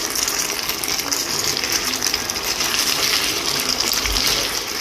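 Chicken wings in sauce sizzling and bubbling steadily in a non-stick frying pan over a medium flame, stirred with a silicone spatula near the end.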